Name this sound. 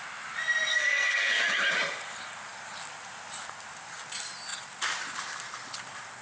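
horse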